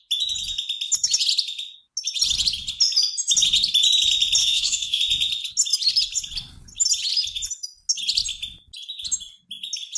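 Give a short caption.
A mixed flock of European goldfinches, males and females, twittering and chattering together, like a flock in flight.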